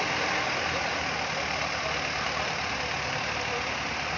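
Kubota DC70 combine harvester's diesel engine running steadily as the machine is driven.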